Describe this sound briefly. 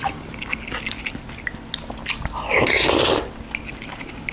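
Close-miked eating of beef short rib soup with rice.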